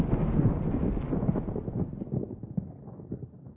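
A deep rumble with scattered crackles, like rolling thunder, dying away over a few seconds as its higher part fades first.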